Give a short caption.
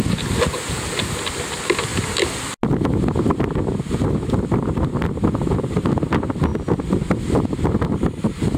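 Wind buffeting the microphone.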